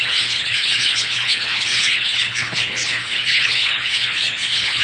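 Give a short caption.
Many budgerigars chattering at once, a dense, unbroken twitter of overlapping chirps.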